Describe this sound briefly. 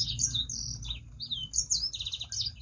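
A songbird known in Indonesia as the sanger, singing a fast, unbroken twittering chatter of high chirps and quick glides.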